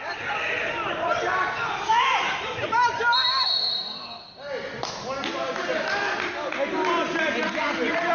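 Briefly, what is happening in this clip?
Mixed voices of spectators and coaches echoing in a large gym.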